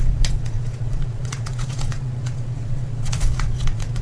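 A stickerless MoYu Redi Cube being turned by hand: a quick, irregular run of plastic clicks as its corners are twisted through a short move sequence.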